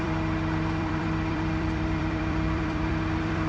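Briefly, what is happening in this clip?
A vehicle engine idling with a steady, even hum.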